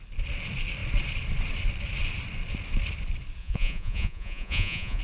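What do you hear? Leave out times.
Fat bike rolling downhill over soft sand: a constant rumble and rattle from the tyres and bike.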